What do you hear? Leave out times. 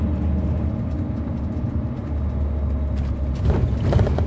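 Caterpillar C13 diesel engine of an MCI D4500CL coach, heard from inside the bus, pulling hard as it drives.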